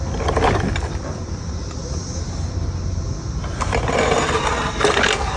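Metal rattling and clanking from a floor jack being worked to lower it and take it out from under the car, with a sharp clank about five seconds in and a quick run of clanks near the end.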